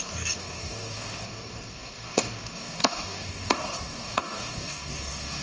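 A meat cleaver chopping through fish onto a wooden chopping board: four sharp strokes, evenly spaced about two-thirds of a second apart, starting about halfway in.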